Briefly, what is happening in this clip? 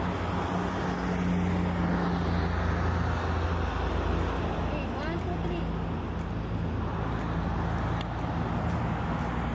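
Road traffic noise with a motor vehicle's engine running steadily close by, a continuous low hum.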